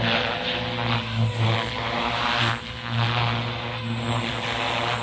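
A JR Forza 450 radio-controlled helicopter flying, its rotor and motor giving a steady hum that swells and dips in loudness as it manoeuvres.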